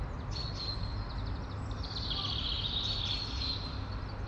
ratingen west, siedlungsinnenhof
atmo in einem innenhof des siedlungskomplexes ratingen west - 10min - viertelstündige flugzeugüberflüge
soundmap nrw:
social ambiences/ listen to the people - in & outdoor nearfield recordings
erfurter strasse, siedlungsinnenhof